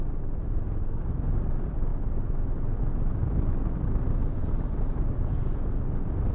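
Steady rumble of a motorcycle ride: the engine's drone mixed with wind rushing over the microphone, even and unbroken.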